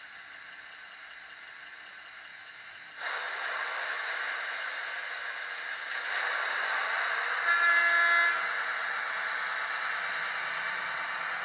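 Model freight train rolling past with a steady rushing clatter that gets louder about three and a half seconds in. About seven and a half seconds in comes a single blast of a train horn lasting roughly a second, the loudest sound here.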